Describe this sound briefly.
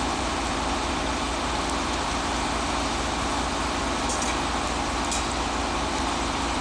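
Engine of a catenary-wiring works train running steadily at idle.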